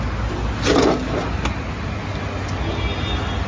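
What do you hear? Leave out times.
Egg bondas deep-frying in a wok of hot oil with road traffic behind.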